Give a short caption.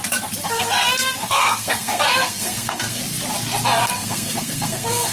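Metal spatula scraping and clicking against a wok as chicken gizzards, chili and tomato stir-fry over a steady sizzle, with chickens clucking in short repeated calls.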